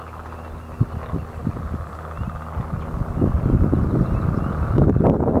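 A chorus of frogs croaking in a marsh, many short croaks overlapping. Growing louder in the second half, with wind buffeting the microphone near the end.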